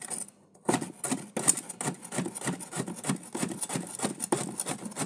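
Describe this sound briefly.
Cleaver thinly slicing bitter melon on a cutting board: rapid runs of knife strokes tapping the board, two long runs with a short pause between.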